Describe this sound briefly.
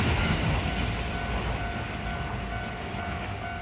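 Japanese railway crossing alarm dinging over and over while the barriers are down. A Kintetsu Nara Line electric commuter train passes over the crossing.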